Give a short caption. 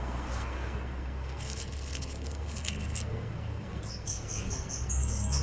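Garden birds chirping faintly.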